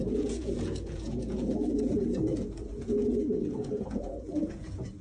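Racing pigeons cooing, repeated low, throaty coos.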